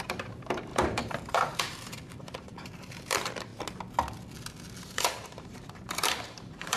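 Adhesive-backed paper control board shield being peeled off a washer's plastic backsplash: irregular crackling and tearing of the adhesive, with a few louder sharp snaps in the second half.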